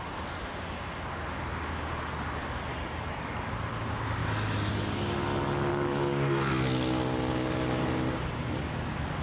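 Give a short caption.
Steady road traffic going by.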